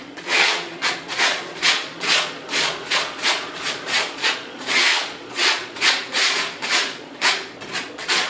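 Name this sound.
trowel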